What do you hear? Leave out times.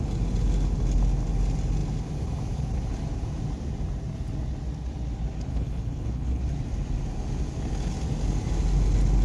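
A car driving slowly on a paving-stone road, heard from inside the cabin: a steady low rumble of engine and tyres.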